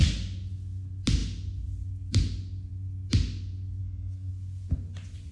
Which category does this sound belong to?
Sound effects > Natural elements and explosions